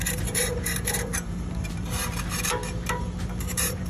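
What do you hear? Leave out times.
Metal scraper blade scraping bubbled paint, softened with aircraft paint stripper, off a minibike's metal frame tube in repeated strokes.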